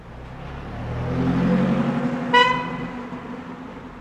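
A car's engine and tyres growing louder and fading as it drives along the street, with one short beep of a car horn about two and a half seconds in.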